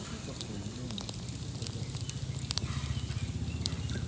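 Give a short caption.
Firewood burning in a small folding steel campfire stove, crackling steadily with a handful of sharp pops and snaps.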